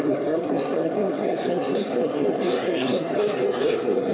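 Simulated diesel truck engine running, played from the RC tractor truck's onboard sound module speaker just after it is started. It is steady and rough, with a few short, higher hissy noises about halfway through.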